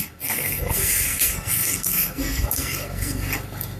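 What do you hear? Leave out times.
Unboxing handling noise: bubble wrap and a cardboard shipping box crinkling and scraping as a phone's retail box is lifted out and turned over in the hands, with many irregular crackles and clicks.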